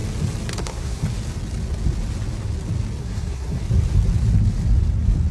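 Heavy rain heard from inside a moving car's cabin, over a deep rumble of tyres on a wet freeway that swells louder about four seconds in. A short tap comes about a second in.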